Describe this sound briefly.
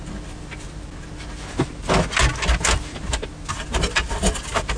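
Scattered clicks, taps and rattles of cables and connectors being handled and plugged in inside a metal PC tower case.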